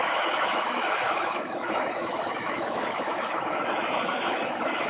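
Gas torch flame hissing steadily as it heats a battery terminal lug to melt the solder packed inside it.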